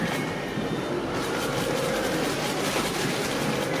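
Steady background noise of a busy room, with no distinct sound standing out.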